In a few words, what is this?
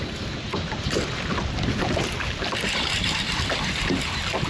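fishing reel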